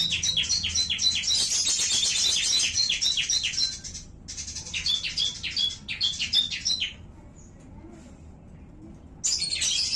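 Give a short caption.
Small caged birds chattering and twittering, high-pitched, with fast runs of repeated notes.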